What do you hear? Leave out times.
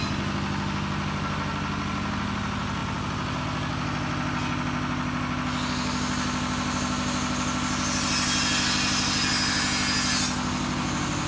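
A steady low engine hum, like a motor idling, runs throughout.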